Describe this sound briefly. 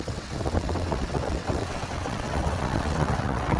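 A car driving on a snow-covered road, heard from inside.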